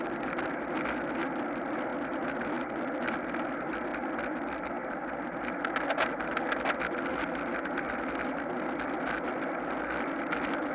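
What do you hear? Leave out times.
Steady wind and road rush picked up by a camera mounted on a road bicycle riding at speed, with a few sharp clicks or knocks scattered through it.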